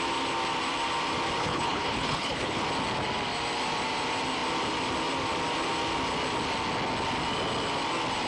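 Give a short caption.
Octocopter's electric motors and propellers whining steadily in flight, heard from on board, the pitch wavering a little as the throttle changes.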